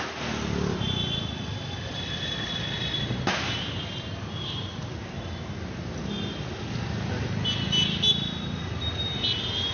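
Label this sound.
firecracker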